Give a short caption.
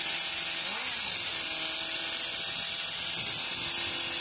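2003 Suzuki GSX-R 600's inline-four engine running at a steady idle just after being started from a hot-wired harness.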